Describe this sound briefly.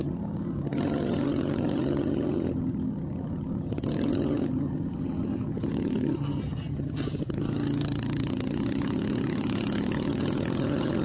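Motocross dirt bike engine running hard around the track, its pitch rising and falling again and again as the rider works the throttle and gears through the corners and straights, heard from a camera mounted on the bike.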